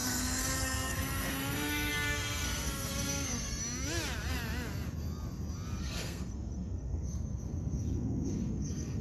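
Small RC speedboat's electric motor, running on a 4S battery, whining as the boat speeds away across the water: the pitch climbs slowly for the first few seconds, then wavers up and down with throttle and steering changes before fading into the distance. A steady low rumble runs underneath.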